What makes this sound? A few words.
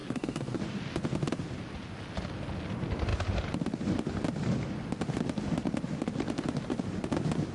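fireworks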